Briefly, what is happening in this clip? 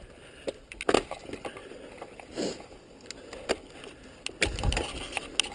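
Mountain bike riding down a dirt singletrack: sharp knocks and rattles of the bike over bumps.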